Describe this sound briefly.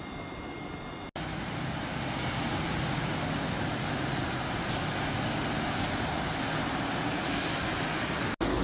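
Single-decker bus running in street traffic.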